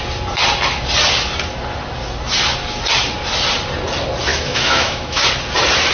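Handling noise: a series of short rustles, scrapes and light bumps, loudest right at the start and about three seconds in.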